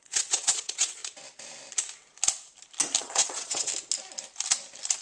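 Rapid, irregular clicking and clacking of a Rubik's cube's plastic pieces being handled.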